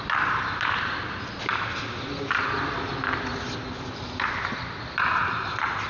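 Spiked epoxy shoes stepping through a wet epoxy floor coating on concrete: a sharp click or slap with each step, about nine steps at an uneven walking pace.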